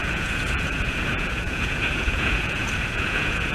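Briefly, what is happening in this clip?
Steady wind buffeting the microphone, with sea water washing against the jetty rocks below. A steady high-pitched hum runs underneath.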